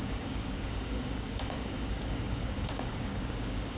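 Sharp computer clicks as image files are selected and opened in a file dialog: a pair about one and a half seconds in, a faint single one, and another pair about three seconds in, over a low steady hum.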